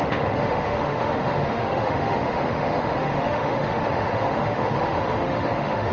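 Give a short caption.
Steady mechanical hum and rumble in the background.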